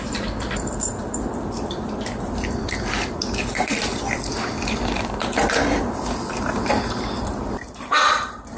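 Maltese dogs eating dry kibble from glass bowls on a raised feeder, with a few short sharp sounds; the loudest comes near the end.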